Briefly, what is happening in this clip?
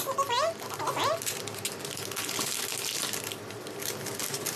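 Brown kraft paper bag and paper wrapping crinkling and rustling in irregular bursts as hands pull out acrylic charms and handle the wrapped bundle.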